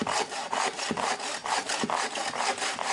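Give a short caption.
Bow saw cutting through a log with rapid back-and-forth strokes.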